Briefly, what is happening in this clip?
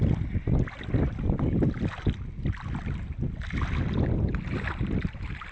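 Wind buffeting the microphone in uneven gusts over the wash of sea water at the shore.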